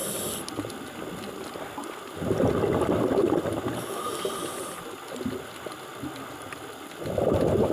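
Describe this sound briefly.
A scuba diver breathing through a regulator underwater: a short hiss on each inhale.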